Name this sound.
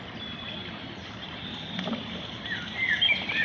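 songbird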